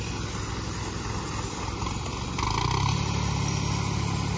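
Diesel tractor engine pulling a loaded grain trolley: it runs steadily, then revs up about two and a half seconds in with a brief loud burst and settles into a louder, steady run.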